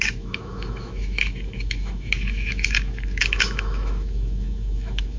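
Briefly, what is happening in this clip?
Small hard-plastic doll and its rigid snap-on plastic dress handled between fingers: several bursts of quick, light plastic clicks and rattles as the dress is worked onto the doll.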